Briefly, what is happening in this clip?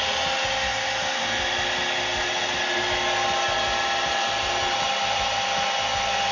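CNC router spindle spinning free, running a drilling program in the air above the workpiece without cutting. It makes a steady whine of several tones, and the gantry moves between hole positions.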